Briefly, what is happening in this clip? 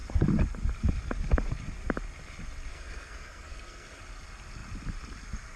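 Water splashing and washing against the bow of a paddled board, with low wind rumble on the microphone.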